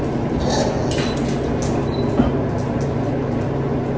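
Ceiling-mounted electric shop heater running with a steady low hum from its fan, with a few light clicks near the middle.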